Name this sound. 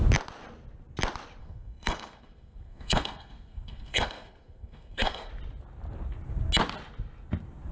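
pistol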